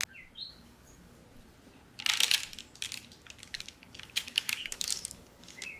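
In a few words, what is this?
paper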